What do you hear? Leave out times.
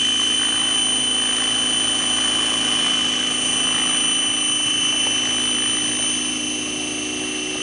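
Scale model MD500 helicopter flying, with a steady high whine and rotor sound.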